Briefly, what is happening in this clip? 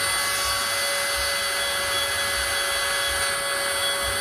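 Wood-trimmer spindle of a four-axis CNC router running at steady high speed, a constant whine over a hiss of cutting, as the bit carves a wooden cylinder turned on the rotary axis.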